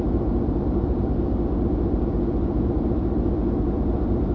Soundscapes > Indoors
Saloon of an older boat without passengers
Soundscape of the saloon of an older bigger boat. Contains background engine noise and some ambience. Recorded using a phone microphone closer to the "engine side" of the saloon/boat.
Humming, Machinery, Noise